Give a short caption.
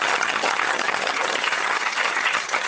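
Audience applauding in a cinema.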